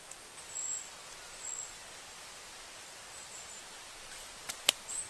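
Forest ambience with short high-pitched chirps repeating every second or so, and two sharp clicks just after four and a half seconds in.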